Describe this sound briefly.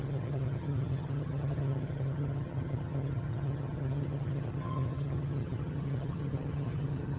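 Elevator car running between floors.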